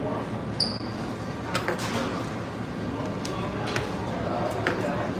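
Restaurant dining-room background: faint distant voices with occasional clicks and knocks, and a brief high beep about half a second in.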